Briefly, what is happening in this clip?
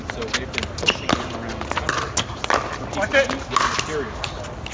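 Pickleball paddles hitting a plastic pickleball during a doubles rally.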